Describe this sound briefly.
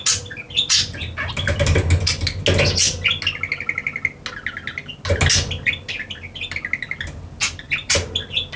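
A pair of budgerigars chattering.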